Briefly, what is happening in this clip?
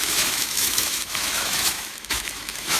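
Bubble wrap and clear plastic wrapping crinkling and crackling with many small pops as it is handled and pulled off a telescope's tripod legs.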